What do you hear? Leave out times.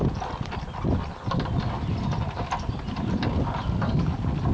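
Hoofbeats of a horse pulling a two-wheeled cart along a sandy dirt track, heard from the cart.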